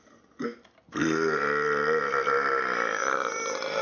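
A man's long, loud deliberate burp, about three seconds long, starting about a second in, its pitch wavering as it goes.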